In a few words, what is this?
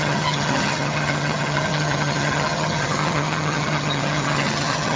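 bulldozer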